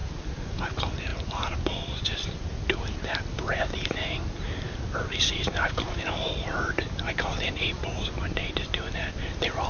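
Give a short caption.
A man whispering: quiet, breathy speech with no full voice.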